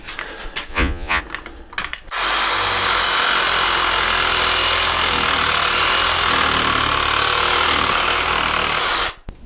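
Handheld power saw cutting through the end of a Mora knife's rubber-over-hard-plastic handle, running steadily for about seven seconds and stopping suddenly near the end; the cut end holds no tang. Knocks and clicks of handling come before the saw starts.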